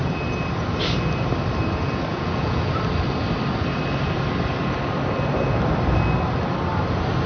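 Distant excavator's diesel engine running steadily as it pulls the demolition cable: a low rumble with a faint steady whine above it.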